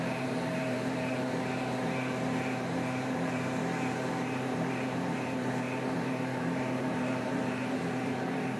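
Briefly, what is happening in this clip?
Plastic granule extrusion machine (90 mm extruder) running: a loud, steady machine drone made of several held tones.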